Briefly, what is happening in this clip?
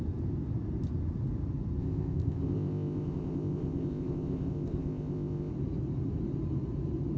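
Airbus A321neo cabin noise: a steady low rumble of jet engines and airflow.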